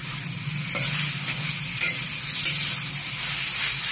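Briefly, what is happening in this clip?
Diced pork sizzling in hot oil in a wok while a metal spoon stirs it, with frequent scrapes and clinks of the spoon against the pan.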